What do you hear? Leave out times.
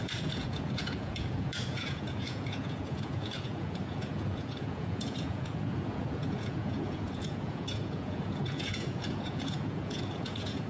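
Thin metal strips cut from a used drink can crinkling and clicking as they are bent and folded by hand, in irregular clusters of small clicks over a steady low hum.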